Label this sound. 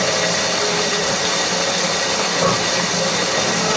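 drone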